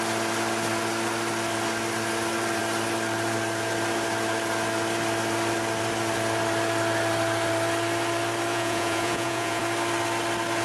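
Boat motor running at a steady, unchanging speed while the boat cruises, over a steady rushing hiss of wind and water.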